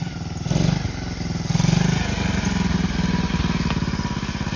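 Small 50 cc pit bike's single-cylinder engine running as it is ridden, with two louder surges of throttle about one and two seconds in, then settling to a steady run.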